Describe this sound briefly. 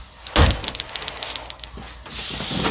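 A cardboard trading-card box handled and set down on a table: a few knocks.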